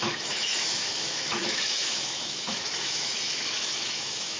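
Marinated mutton sizzling as it fries in oil and tomato masala in a karahi, a steady hiss: the bhunai stage of frying the meat down in its masala. A few light knocks from the stirring spoon.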